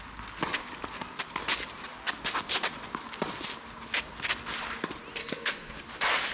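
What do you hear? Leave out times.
Tennis play: sharp racket-on-ball strikes.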